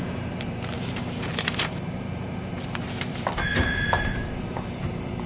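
Steady low hum of indoor room ambience, with a few light clicks and knocks about half a second in and two short bursts of a high, rapidly trilling tone, one around three seconds in and one near the end.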